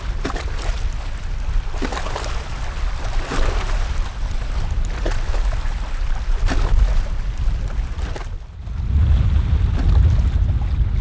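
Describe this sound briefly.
Strong gusty wind buffeting a camera microphone with a heavy low rumble, over waves splashing against shoreline rocks.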